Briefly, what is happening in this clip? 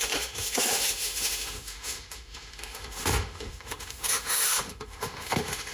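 Cardboard trading-card box being handled and opened into a display: rubbing and scraping of the cardboard.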